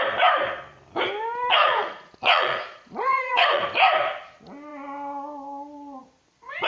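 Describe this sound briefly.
Bullmastiff puppy howling.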